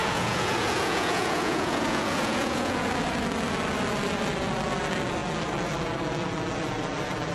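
Rocket Lab Electron rocket's nine Rutherford first-stage engines running at full thrust just after liftoff: a loud, steady roar. A slow rising sweep runs through its tone as the rocket climbs.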